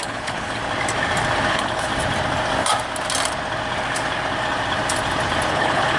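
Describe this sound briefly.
Semi truck's diesel engine idling steadily.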